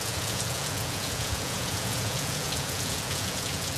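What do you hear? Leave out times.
Heavy hurricane rain pouring steadily, with a low rumble of gusting wind.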